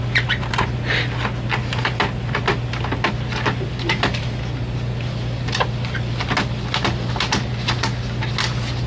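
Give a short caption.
Printer running: a steady low hum with many irregular sharp clicks and taps.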